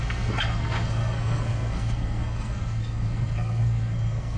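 Motorboat engine running steadily underway: a low, even drone, with a couple of light knocks near the start.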